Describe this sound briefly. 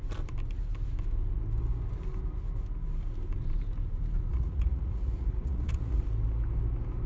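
Car interior noise while driving.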